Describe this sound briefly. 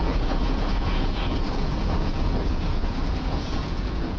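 Iyotetsu streetcar running on its rails, heard from inside the car.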